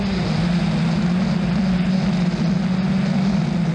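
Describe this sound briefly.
Rally car engine running at fairly steady revs.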